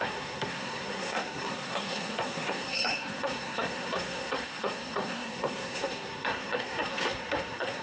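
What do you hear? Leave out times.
Meat cleaver chopping braised pork offal on a wooden chopping block.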